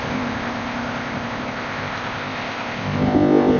rain from the 2nd floor of maribor's 2. gimnazija highschool building, with the mics near a row of slightly open floor-to-ceiling windows. in the background can be heard sounds coming from ignaz schick, martin tétrault, and joke lanz's turntable workshop, taking place on the other side of the building.